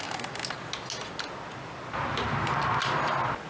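Wire strippers clicking and cutting on ignition coil connector wires: a few small light clicks, then a scraping rustle about one and a half seconds in, with one sharp click in it, as insulation is pulled off the wire.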